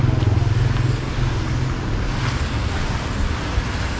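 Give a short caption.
Street traffic.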